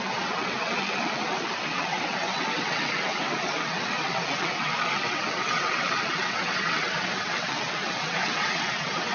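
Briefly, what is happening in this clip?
Steady outdoor background noise, an even hiss.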